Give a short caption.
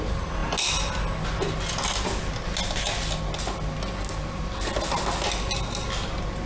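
Irregular clicks and small knocks from a domestic sewing machine and the knit fabric being handled at its presser foot.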